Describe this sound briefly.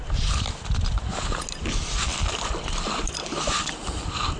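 Stream water sloshing and splashing close by, with uneven low rumbling on the microphone and scattered small clicks and rubs from handling the fly rod and line.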